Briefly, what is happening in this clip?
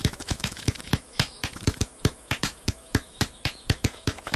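A percussive rhythm of taps, clicks and thunks.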